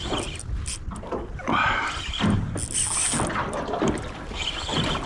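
Water slapping against the hull of a small aluminium boat, with irregular knocks and handling noises and one sharp knock about two and a half seconds in.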